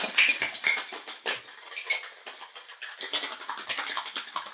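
Cocktail glassware clinking and scraping as a rice-washed Negroni is prepared: a dense run of small clicks and rattles, busier at the start and again toward the end.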